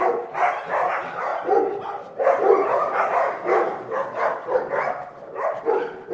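A dog barking over and over in quick succession, about three short barks a second.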